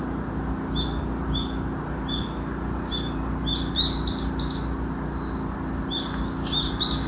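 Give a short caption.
Small songbird singing.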